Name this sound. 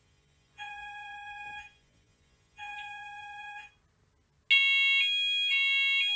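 fire alarm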